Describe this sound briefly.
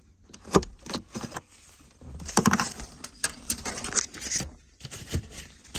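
Razor blade slicing and scraping through the rubber insulation pad around a car's airbag controller, in irregular strokes with rustling and clicking from hands and wiring.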